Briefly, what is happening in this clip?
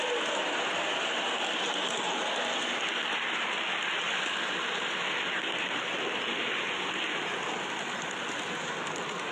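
G scale model train rolling along its garden track, heard from a camera riding on the train: a steady hiss of wheels and running gear that swells and eases gently.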